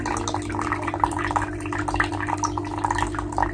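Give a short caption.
Water trickling down a small homemade tabletop rock-waterfall fountain and splashing into its basin, with a constant patter of drips. A steady low hum runs underneath.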